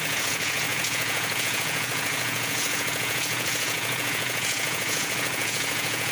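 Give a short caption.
A small engine running steadily at a constant speed, without pause.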